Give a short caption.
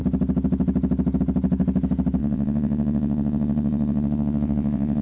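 Suzuki Gixxer 250 SF's single-cylinder engine idling steadily with a fast, even exhaust pulse.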